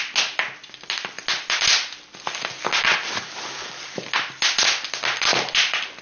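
Bubble wrap being squeezed by hand, its bubbles popping in quick irregular clusters of sharp pops with short pauses between.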